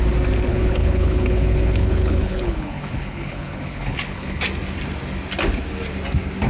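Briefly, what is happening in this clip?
Proton Saga FLX engine idling.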